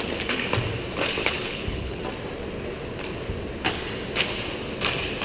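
Roller hockey play on a plastic sport-court floor: a steady hiss of inline skate wheels and rink noise, broken by several sharp clacks of sticks and puck.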